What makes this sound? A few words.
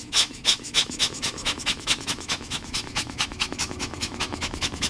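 air blower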